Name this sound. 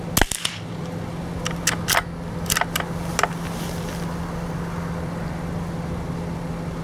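rifle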